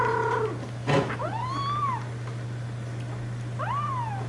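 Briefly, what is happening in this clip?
Four-week-old Birman kittens mewing: about six high, short mews that rise and fall in pitch.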